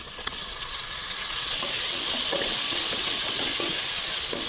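Chopped tomatoes hitting hot oil and ghee with frying onions in a pressure cooker. The sizzle jumps suddenly louder about one and a half seconds in, then a spatula scrapes and stirs the mixture.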